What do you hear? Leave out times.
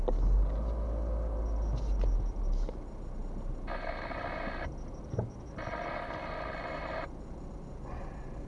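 Inside a slowly moving car, a faint voice comes and goes in several stretches, thin and clipped like a phone line.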